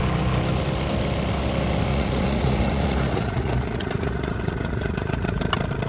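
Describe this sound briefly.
Outboard motor pushing a small aluminium dinghy along underway, with water noise.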